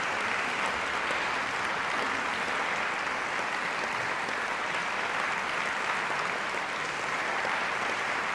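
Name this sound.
applause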